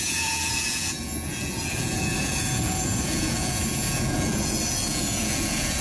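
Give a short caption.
CSX diesel locomotive hauling a tank car slowly around a curve, steel wheels squealing against the rail in long, steady high tones over the low rumble of the engine and rolling cars.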